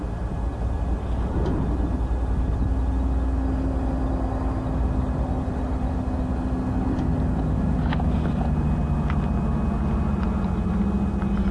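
Car engine running with a low rumble, heard from inside the cabin; its steady hum drops in pitch about six and a half seconds in. A few light clicks come in the second half.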